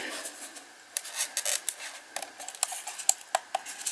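Small, sharp, irregular clicks and light rubbing as fingers work the switch and plastic base of a motorised display turntable to set it turning. The clicks come thick through the middle of the clip.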